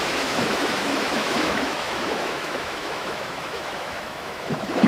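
Steady hiss of cockpit noise in the ultralight, slowly fading, with a few faint knocks near the end.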